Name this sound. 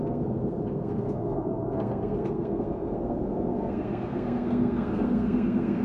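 drone music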